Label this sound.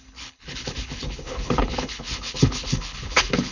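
scrubbing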